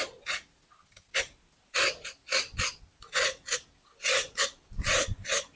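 Y-shaped vegetable peeler scraping strips off a raw carrot: a dozen or so short scraping strokes at an uneven pace of about two a second.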